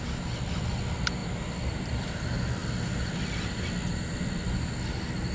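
Wind buffeting the camera microphone, giving a steady uneven low rumble, with a faint thin high tone behind it and one faint click about a second in.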